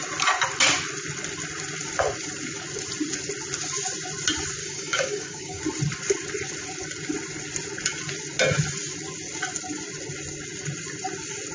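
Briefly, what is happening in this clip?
Food sizzling and simmering in a pan on a gas stove, a steady hiss.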